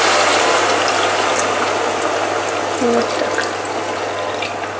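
Boiled water poured into a hot pot of frying veal and potatoes, the sizzling hiss fading steadily as the water goes in.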